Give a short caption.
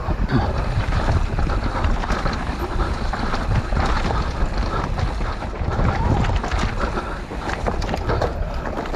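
Intense Tazer MX electric mountain bike riding down rough forest singletrack: the tyres roll and rattle over dirt, roots and rocks with constant clattering. Wind noise on the microphone runs through it.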